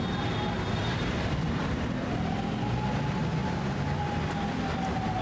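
Loud, steady street traffic at a busy intersection: engines of jeepneys and cars running, with a faint wavering whine from about two seconds in.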